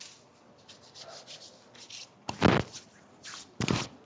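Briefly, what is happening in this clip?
Hands rubbing cream over the face and skin, picked up close by a clip-on mic.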